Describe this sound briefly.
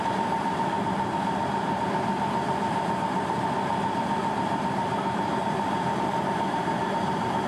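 Heavy engine running at a steady speed: a constant drone with an unchanging hum that neither rises nor falls.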